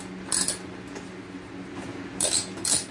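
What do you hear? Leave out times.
Short metallic clicks and clinks of a hand tool working a wheel nut loose on an RC car's axle. There are a couple of single clicks.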